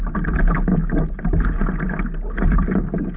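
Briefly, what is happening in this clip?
Water slapping and splashing against a stand-up paddleboard, heard from a camera on the board.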